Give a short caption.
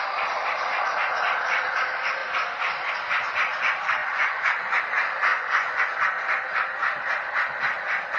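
Model railway trains running round the layout.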